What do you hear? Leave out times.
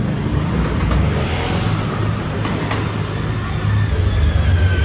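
Motor scooters and a motorcycle riding past at close range, engines running with a low rumble.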